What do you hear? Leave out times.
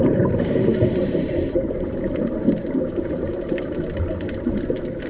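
Underwater sound of a scuba diver breathing through a regulator.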